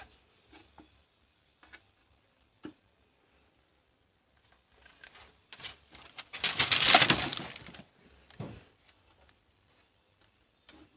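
Hands handling wires and a plastic battery case: scattered small clicks and taps, with one louder rustling scrape lasting about a second and a half a little past the middle.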